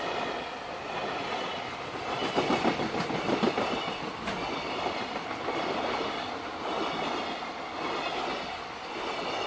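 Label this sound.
freight train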